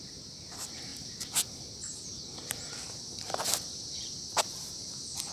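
A steady high-pitched insect chorus, with scattered crunches and snaps of dry leaves and twigs underfoot, the loudest about one and a half seconds in and near four and a half seconds.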